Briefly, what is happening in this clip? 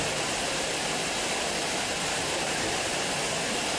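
Water falling over a small weir and splashing into the pool below: a steady, unbroken rushing noise.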